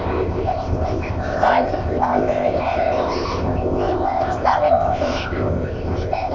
Symondsbury, UK - School's Out
World Listening Day - Sounds Lost and Found - the timeless sound of children at playtime and the ringing of the school bell to call them in again.